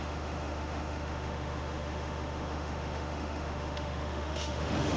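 Chevrolet Tavera engine idling steadily, heard from inside the cabin. Near the end the fan-speed knob clicks and the AC blower starts up, its airflow rising into a steady hiss over the engine, showing the repaired AC now runs.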